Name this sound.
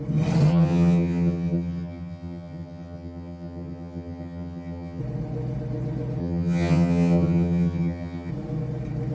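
car engine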